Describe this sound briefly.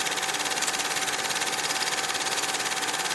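A steady mechanical whirring hum with a constant high tone and hiss, unchanged throughout, with no separate train sounds standing out.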